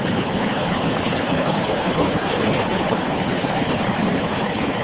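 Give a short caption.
Tidal rapids rushing steadily, whitewater churning through a standing wave in a fast saltwater channel.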